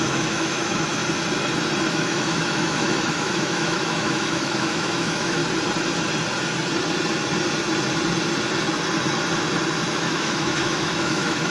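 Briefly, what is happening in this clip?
Hot oil sizzling steadily as batter-coated cauliflower florets deep-fry in a kadai.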